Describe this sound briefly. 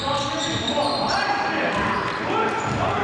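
Live game sound of a basketball being dribbled and bounced on a hardwood gym floor, with players' voices calling out, all echoing in a large hall.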